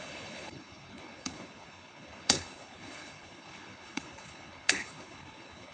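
Conifer branches cracking as they are broken off the tree: four sharp snaps a second or so apart, the loudest near the middle. A steady hiss stops about half a second in.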